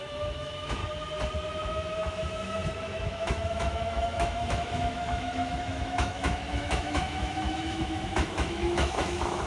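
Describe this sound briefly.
Kintetsu 23000 series electric train accelerating past, its original Mitsubishi GTO-thyristor VVVF inverter whining in several tones that rise slowly in pitch, with wheels clacking over rail joints.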